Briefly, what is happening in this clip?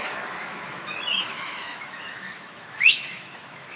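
Parrots chirping and calling in quick, repeated short notes.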